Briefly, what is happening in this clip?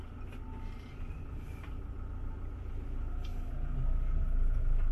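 Motorhome engine and road noise heard from inside the cab while driving.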